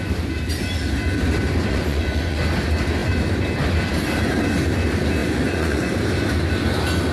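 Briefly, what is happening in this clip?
Freight train's boxcars and tank cars rolling past close by: a steady rumble of steel wheels on rail.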